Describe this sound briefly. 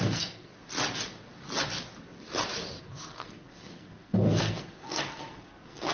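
Kitchen knife chopping a pile of fresh mallow leaves on a wooden cutting board.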